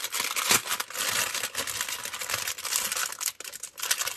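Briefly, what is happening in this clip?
Clear plastic packets of round diamond-painting drills crinkling and rustling as they are handled and unrolled, with many small crackles throughout.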